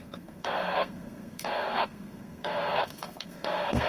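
UHF radio receiver giving short bursts of static about once a second as an unexplained intermittent signal on the 449.475 MHz PMR channel cuts in and out. A handling knock comes near the end.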